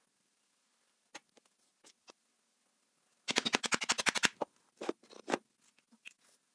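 A pricking iron driven into a cowhide strap: a fast run of about a dozen sharp clicks in about a second, then a few more crunchy clicks. Light isolated clicks from handling the leather come before and after.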